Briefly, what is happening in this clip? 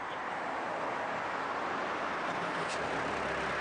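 Motor vehicles passing close by in several swells that rise and fade.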